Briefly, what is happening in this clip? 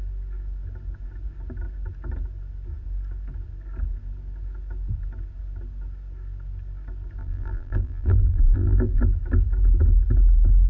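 Water lapping against a plastic kayak's hull, with a low wind rumble on the camera microphone.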